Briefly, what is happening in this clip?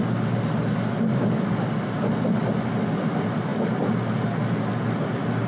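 Running noise heard inside the passenger car of a JR 485-series electric train: a steady low rumble of wheels on rails, with a few irregular louder bumps.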